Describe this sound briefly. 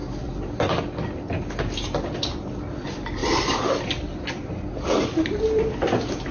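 Chopsticks clicking and scraping against ceramic bowls and plates, with noodles being slurped and eaten.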